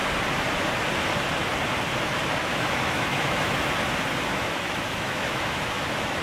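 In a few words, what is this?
wind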